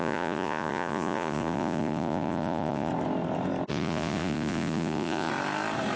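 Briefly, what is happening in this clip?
Quad ATV engine revving up and down, working hard under load as the quad churns through a deep mud hole.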